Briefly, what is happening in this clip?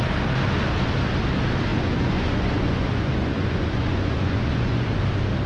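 Steady wind and road noise of a vehicle travelling at highway speed, with a low engine hum underneath; the hiss swells and eases a few times.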